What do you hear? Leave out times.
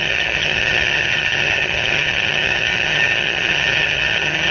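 Racing car engines idling steadily on the grid, with no revving.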